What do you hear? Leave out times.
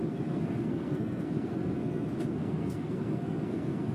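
Steady cabin noise of a Boeing 787-8 airliner in flight, heard from a rear seat: an even, deep rush of engines and airflow, with a faint steady tone above it.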